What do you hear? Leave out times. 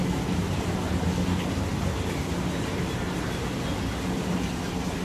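Steady rushing of water, with a low hum underneath.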